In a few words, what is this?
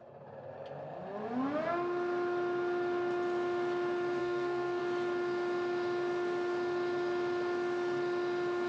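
belt grinder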